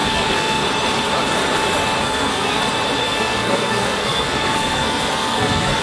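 Articulated trolleybus standing at a stop, its electrical equipment giving a steady whine over a constant rumbling street hum.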